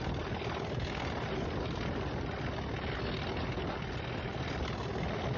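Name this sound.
diesel locomotive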